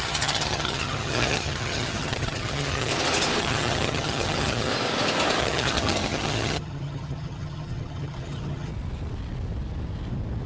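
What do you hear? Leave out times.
Several enduro motorcycles riding past one after another, engines revving up and down.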